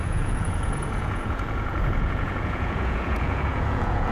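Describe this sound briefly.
Street traffic: a steady low rumble of motor vehicles.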